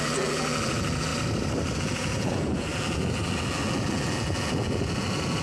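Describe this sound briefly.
Heavy diesel truck engine running steadily close by.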